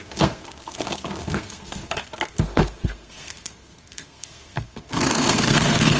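A small cardboard delivery box and its packaging being opened by hand: light crinkling with a couple of knocks, then a continuous tearing rasp about four and a half seconds in that lasts about a second and a half.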